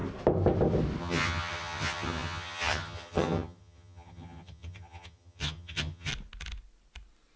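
Thuds, knocks and clicks of someone moving about a small log-walled room: footsteps on wooden floorboards with a stretch of rustling, then a run of separate sharp knocks and clicks in the second half.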